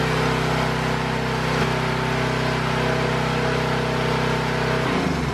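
A Generac pressure washer's 196cc gas engine running at a steady speed. About four and a half seconds in it is switched off, and its pitch falls as it winds down to a stop.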